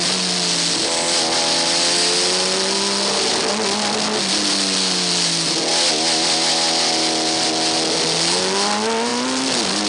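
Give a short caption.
Formula Student race car engine accelerating hard and revving up and down repeatedly through the gears, heard from the cockpit.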